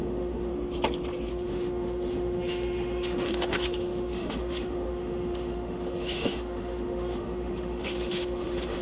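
Sanding belts being rummaged through under a workbench: intermittent rustling with a few sharp clicks, the loudest about three and a half seconds in, over a steady machine hum with one constant tone.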